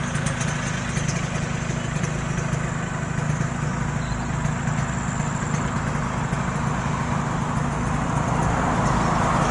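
An engine idling steadily, getting a little louder near the end.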